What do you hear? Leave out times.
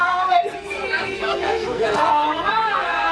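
Speech only: several women's voices talking over one another, with laughter.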